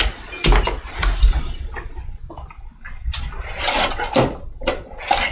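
Irregular light clicks, taps and rustles of trading cards being handled and set down on a desk.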